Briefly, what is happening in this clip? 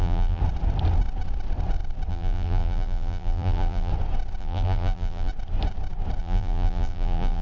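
Steady road and engine noise inside a moving car's cabin: a heavy low rumble with a steady mid-pitched hum.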